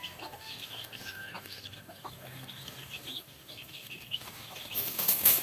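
A brood of ayam kampung (Indonesian native chicken) chicks peeping continuously in many short, high chirps. A brief loud noise cuts across the peeping about four and a half seconds in.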